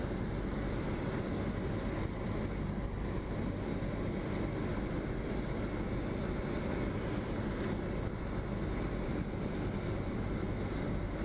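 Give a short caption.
Single-engine light aircraft's piston engine and propeller droning steadily inside the cockpit, mixed with airflow noise.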